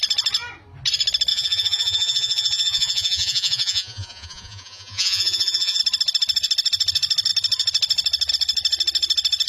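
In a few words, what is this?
woodpecker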